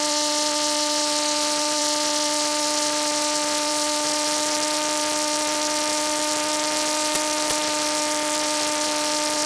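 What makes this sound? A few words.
electric motor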